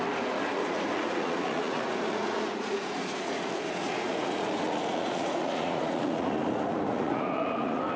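Engines of several dirt-track race trucks running hard around the oval: a loud, continuous engine din whose pitch rises and falls as the trucks pass.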